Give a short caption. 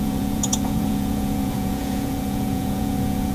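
Steady low electrical hum and hiss of room tone.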